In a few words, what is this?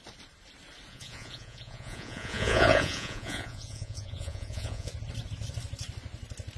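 elephant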